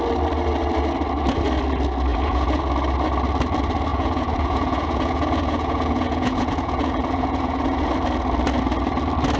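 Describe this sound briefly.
Royal Enfield Himalayan's single-cylinder engine running steadily on the move, with road and wind noise, heard from a camera mounted on the bike.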